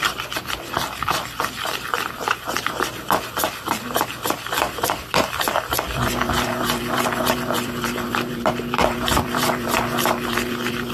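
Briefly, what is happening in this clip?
Metal fork stirring and scraping thick shampoo in a bowl, a quiet run of irregular scrapes and sharp clicks against the bowl.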